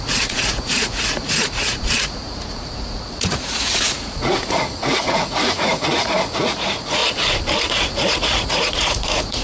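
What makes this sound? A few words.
hand saw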